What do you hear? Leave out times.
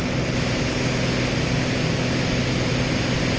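Piston engine and propeller of a strut-braced high-wing light aircraft droning steadily in flight, heard from inside the cabin with wind noise over it.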